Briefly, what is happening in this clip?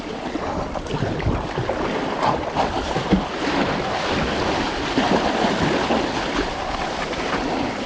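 Sea kayak moving through choppy sea: water rushing and splashing at the bow and around the paddle, with wind buffeting the microphone.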